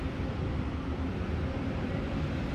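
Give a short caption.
Steady city street traffic: a continuous low rumble of passing road vehicles, with a couple of faint sharp ticks.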